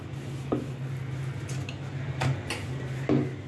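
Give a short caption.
Wooden rolling pin rolling out semolina dough on a round rolling board, with several sharp knocks as the pin and dough are set down and lifted, over a steady low hum.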